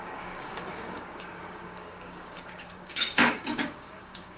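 Kitchenware clattering briefly about three seconds in: a quick run of sharp knocks and rattles, followed by two light clicks near the end. A faint steady hum lies under it.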